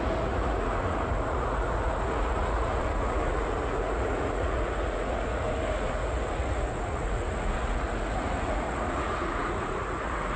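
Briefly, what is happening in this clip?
Boeing 787-10 airliner's twin jet engines at taxi power: a steady rumble as the aircraft taxis past, with a constant high-pitched hiss above it.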